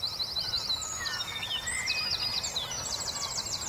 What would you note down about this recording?
A 20 min recording of the 2020 Dawn Chorus. Recorded at The Staiths, Gateshead between the hours of 4.30am and 5.30am. A wonderful vivid soundtrack, featuring a wide variety of bird sounds and noises erupting first thing in the morning.